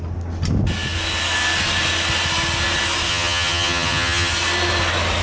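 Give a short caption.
Cordless drill driving galvanized deck screws through an OSB spacer board into the wooden subfloor.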